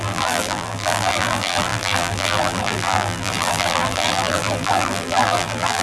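Pasta being tossed and stirred in an aluminium sauté pan over a high gas flame: metal tongs scrape and clatter against the pan in quick repeated strokes, about three a second, as the pasta sizzles with the little cooking water left in it.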